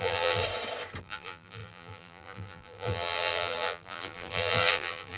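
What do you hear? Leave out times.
Hands working elastic bungee cord through the holes of a 3D-printed plastic body: irregular bursts of rubbing and scraping of cord and fingers against the plastic.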